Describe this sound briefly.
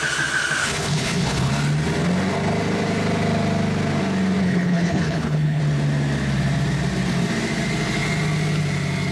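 Mitsubishi Lancer Evolution VIII's turbocharged 4G63 inline-four started.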